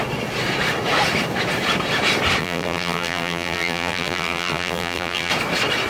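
Close-up handling of a ball against the microphone: a continuous run of small irregular rubbing and scratching sounds.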